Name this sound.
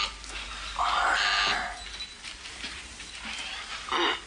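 buzzer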